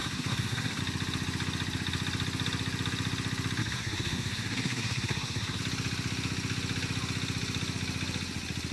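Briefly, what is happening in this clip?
An engine running steadily at an even speed.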